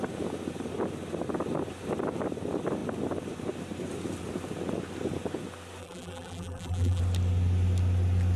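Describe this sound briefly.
Wind buffeting the microphone.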